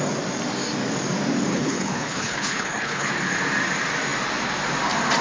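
Steady outdoor background noise of distant road traffic, with a few faint ticks.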